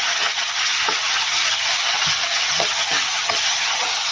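Finely chopped onion frying in hot oil in a kadai, a steady sizzle, with faint scattered taps of a spoon stirring it.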